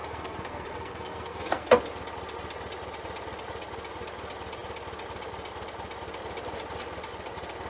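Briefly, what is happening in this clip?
Old Ferguson tractor engine running steadily, driving the PTO pump that powers the backhoe's hydraulics as the boom is worked. Three sharp knocks cut through.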